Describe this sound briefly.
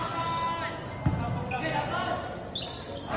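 Volleyball rally echoing in a large gym hall.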